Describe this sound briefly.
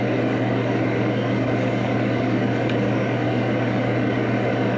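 Steady low hum with a faint even hiss, unchanging throughout.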